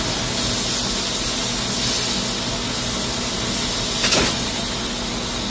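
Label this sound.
machinery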